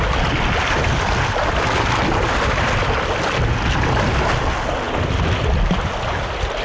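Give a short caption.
Steady rush of river rapids churning around a canoe's hull, with wind buffeting the microphone in a deep rumble.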